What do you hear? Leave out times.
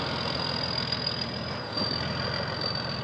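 TSY rice combine harvester running.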